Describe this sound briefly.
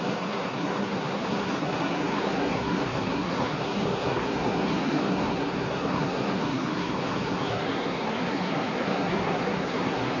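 Steady rush of water flowing along a concrete irrigation canal and churning through its sluice gates.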